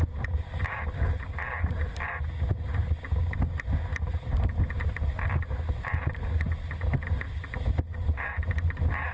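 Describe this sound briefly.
Wind buffeting the camera microphone with a heavy rumble, over water rushing along the hull of a Cherub dinghy sailing fast downwind.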